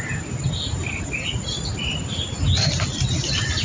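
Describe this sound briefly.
Outdoor ambience of insects keeping up a steady, high-pitched drone, with many short bird chirps scattered over it. There are two sharp clicks.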